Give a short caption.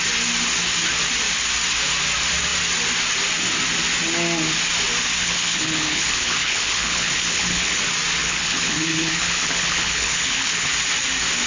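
Steady sizzling of shredded vegetables frying in a hot stainless steel pan on a gas stove.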